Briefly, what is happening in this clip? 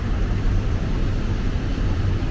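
City street traffic on wet roads: a steady wash of motor vehicles running past.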